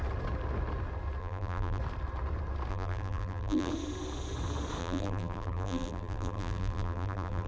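Dualtron Thunder electric scooter riding over a dirt and grass track: heavy wind rumble on the low-mounted action camera's microphone with tyre and ride noise. A brighter hiss comes in about three and a half seconds in and again near the end.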